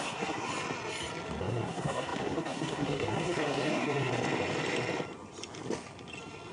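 Radio-controlled scale rock crawler's electric motor and geared drivetrain whirring under load as it crawls up rock, its tyres scrabbling on the stone. The sound drops off about five seconds in, followed by a single sharp click.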